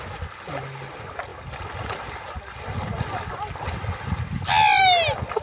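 Low wind rumble on the microphone with water sounds from the shore, broken about four and a half seconds in by one loud shouted call that falls in pitch.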